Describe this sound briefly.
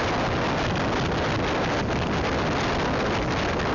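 Loud, steady rush of a moving train's running noise, heavily mixed with wind buffeting the microphone.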